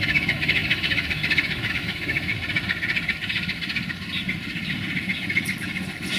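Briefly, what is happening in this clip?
LDE2100 (060-DA) diesel-electric locomotive with its Sulzer V12 engine running at low power as it creeps along on its own during shunting.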